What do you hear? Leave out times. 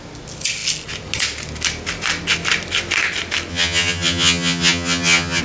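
Hand spice mill grinding seasoning.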